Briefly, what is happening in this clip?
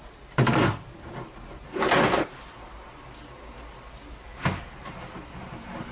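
Black plastic garden bin being handled.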